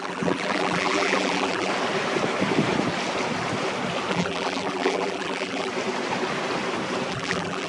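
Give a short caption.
Steady rush of water from a 262-ton harbour tug's bow wave and wake as it runs past at speed, with the low drone of its engine faintly under it and wind buffeting the microphone.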